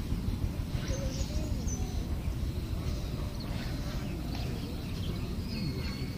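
Rural outdoor ambience: scattered bird calls over a steady low rumble. A short harsh call comes right at the start and is the loudest sound; a few thin high chirps follow later.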